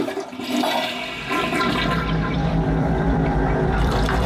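Household toilet being flushed: a few clicks as the handle is pressed, then water rushing into the bowl about a second in, swelling steadily.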